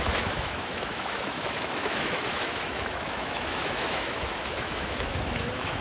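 Sea waves breaking and washing in a steady roar of surf, with wind rumbling on the phone's microphone.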